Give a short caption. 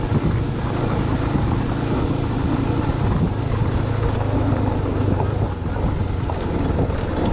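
Motorcycle engine running steadily while riding, with wind noise on the microphone.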